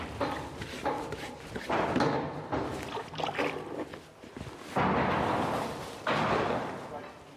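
Metal sheep-pen gates and hurdles clattering and banging as a ram is handled, with several sudden loud clangs that ring on briefly, under indistinct voices.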